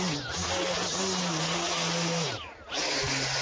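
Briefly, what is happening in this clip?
String trimmer running as its line edges along a concrete curb, the motor's pitch dipping and recovering as it meets the grass.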